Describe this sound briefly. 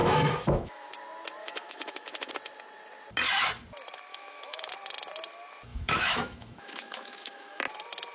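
Chef's knife cutting vegetables on a wooden cutting board: scattered knocks of the blade on the wood and short scraping strokes, in bursts spread through.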